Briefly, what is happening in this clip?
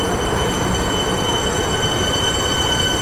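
An electric suburban train pulling out and running past, its wheels rumbling under a set of steady high whining tones.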